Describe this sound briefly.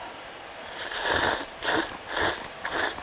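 A person slurping instant ramen noodles.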